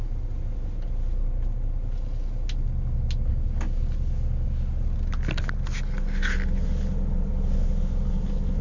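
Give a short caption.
Scania S500 truck's V8 diesel engine running at low revs, heard from inside the cab while the truck manoeuvres slowly.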